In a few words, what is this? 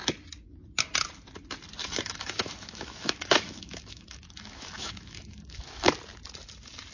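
plastic bag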